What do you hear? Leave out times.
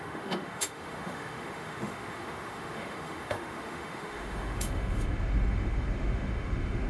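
Steady machinery hum inside a submarine compartment, broken by a few sharp clicks.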